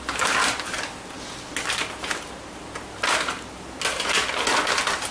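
Plastic spice packets rustling and crinkling as they are handled, in several short bouts.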